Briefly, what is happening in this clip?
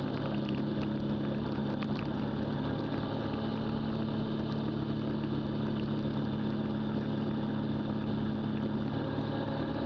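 Motorcycle engine running at steady road speed with wind noise.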